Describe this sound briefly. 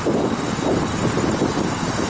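Freight train of covered grain hoppers rolling past close by behind Canadian Pacific diesel locomotives: a steady rumble and clatter of steel wheels on the rails, with a thin high squeal in places.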